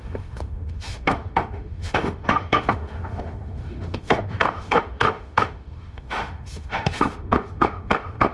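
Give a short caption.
Hammer blows on wood, knocking a wooden bed rail down into the notched top of a log leg.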